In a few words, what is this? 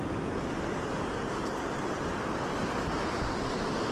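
ocean surf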